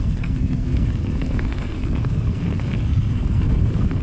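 Mountain bike riding over a dirt and gravel trail: steady low wind and tyre noise on the camera's microphone, with frequent small clicks and rattles from the bike jolting over bumps.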